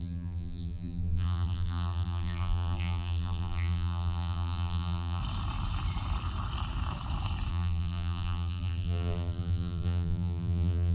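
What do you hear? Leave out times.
A garden hose nozzle sprays a jet of water onto soil and roots in a plastic plant pot.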